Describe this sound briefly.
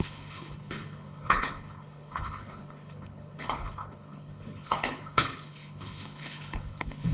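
Scattered light clicks and scrapes of a spoon on a plate over a steady low hum.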